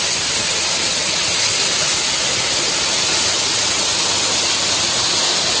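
Waterfall cascading down sloping rock: a steady rush of falling water.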